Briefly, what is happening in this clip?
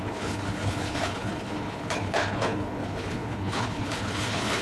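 Plastic courier bag being slit with a utility cutter and torn open by hand, its plastic rustling and crackling in short bursts.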